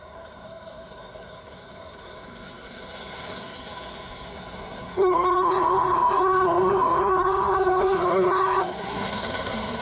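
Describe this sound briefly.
ČSD class 477 steam locomotive approaching with its train, its running noise growing louder.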